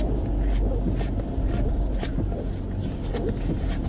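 Steady low rumble of a car driving, heard inside the cabin, with irregular short scratches and taps as a small old Shih Tzu paws at the seat and door beside its bed.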